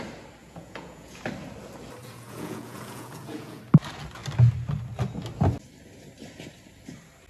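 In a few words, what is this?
workshop noise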